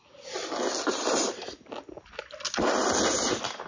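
Close-miked chewing of a mouthful of raw trout sashimi wrapped in fermented green onion kimchi, with crunching in two bursts about a second long, one near the start and one near the end.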